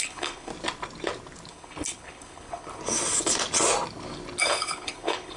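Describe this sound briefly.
Close-up chewing of sesame-marinated jellyfish strips, a run of crisp, crunchy bites with a few louder bursts.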